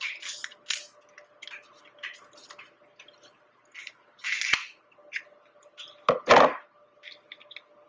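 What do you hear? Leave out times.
Kitchen scissors snipping and cracking through king crab leg shell: a string of sharp clicks and cracks.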